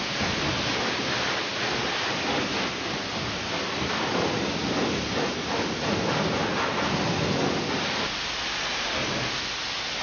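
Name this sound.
pressure washer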